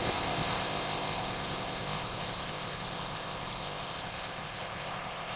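Compressed air and water blasting out of a semi-truck's air tank drain valve in a steady hiss. The tank is full of water, and the mechanic suspects it has never been drained.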